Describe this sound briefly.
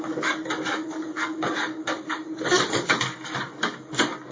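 Pit bull walking on a running treadmill: a steady motor hum with the dog's claws clicking on the belt in a quick, even rhythm.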